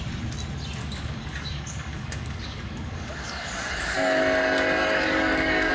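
A train horn sounds about three and a half seconds in, holding one steady chord of several notes, over a low rumble.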